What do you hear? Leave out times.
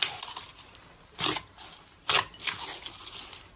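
Hands pressing and squishing clear slime mixed with white crunchy clumps.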